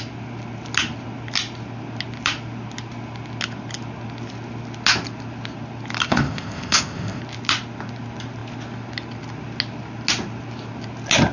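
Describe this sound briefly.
Pressure flaking an obsidian biface.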